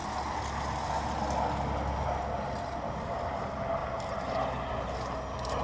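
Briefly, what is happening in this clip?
Electric motor and gear whine of a 1/10-scale RC crawler truck crawling slowly over rocks. The whine is steady and drifts gradually lower in pitch, with a few scattered clicks of tyres and chassis on rock.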